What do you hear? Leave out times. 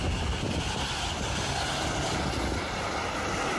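Highway coach's diesel engine running as it pulls away and drives off.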